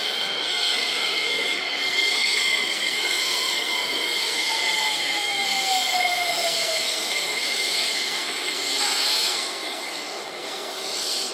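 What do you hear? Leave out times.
JR West 227 series electric train pulling away, its VVVF inverter whining.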